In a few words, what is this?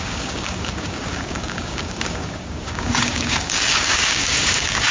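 slime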